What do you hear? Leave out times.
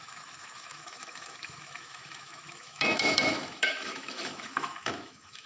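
Slotted spatula stirring and scraping wet spinach and potato curry in an aluminium pot: repeated wet scrapes and knocks against the metal.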